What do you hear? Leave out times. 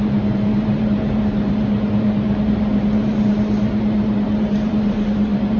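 A steady low hum, with a few faint clicks as cables are handled.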